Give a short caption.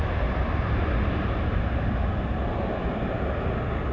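Jet airliner engines at takeoff power: a loud, steady rumble with a hissing roar that slowly eases.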